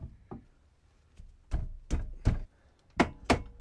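Hammer knocking the greased swing arm pivot shaft through on a Rieju Marathon 125, about nine sharp knocks. They are spaced out at first, then come quicker and louder in the last second.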